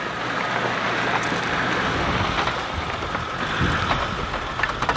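1987 Suzuki Samurai 4x4 driving slowly past at close range on a dirt and gravel slope, heard as a steady rushing noise of engine and tyres mixed with wind on the microphone. A few sharp clicks come near the end.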